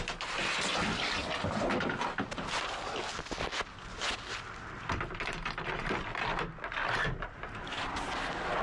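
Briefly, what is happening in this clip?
Rear door of an ARE DCU commercial truck cap being worked: repeated clicks, clunks and rattles of its T-handle latch and roller catches against the frame, a test that the freshly adjusted latch now locks better.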